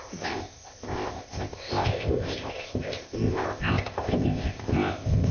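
Pigs grunting in a run of low, irregular grunts, louder from about halfway through.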